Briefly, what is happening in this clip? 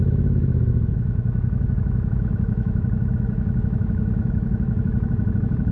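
Off-road motorcycle engines running steadily on a dirt trail.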